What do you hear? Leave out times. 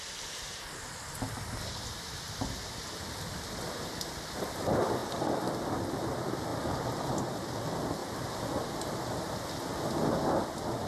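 Thunder rumbling over steady rain.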